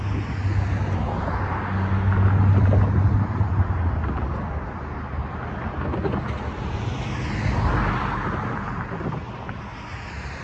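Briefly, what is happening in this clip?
Cars passing one after another on the road, each pass rising and fading with tyre noise.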